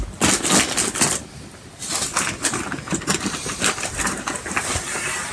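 Irregular rustling and crinkling of gift packaging being handled, in short scattered bursts.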